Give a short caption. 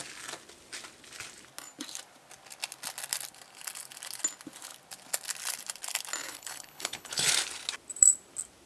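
Small plastic zip-lock bags and bubble-wrap packing crinkling and rustling as they are handled, broken by scattered sharp clicks.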